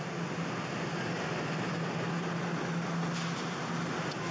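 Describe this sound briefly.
A steady low machine hum under a broad hiss.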